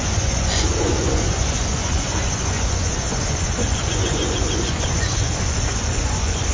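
Insects chirring in a steady, high, rapidly pulsing trill.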